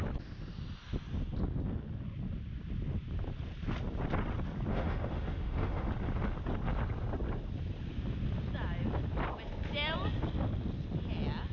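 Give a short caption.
Strong wind buffeting an action camera's microphone, a loud, rumbling, fluttering roar throughout.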